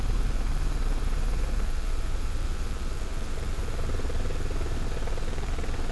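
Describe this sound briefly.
Crowd voices and talk.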